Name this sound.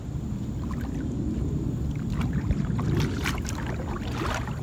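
kayak paddle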